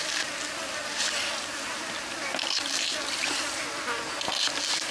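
Large knife slicing through a peeled onion on a wooden cutting board: short, crisp crunching cuts, with two clusters of louder cuts about two and a half and four and a half seconds in. A steady insect buzz runs behind them.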